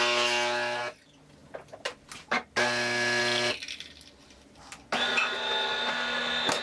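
DeLonghi Magnifica ESAM 4200 bean-to-cup machine brewing a single espresso shot. Its pump runs in three separate spells of about a second or more each, with quiet gaps between.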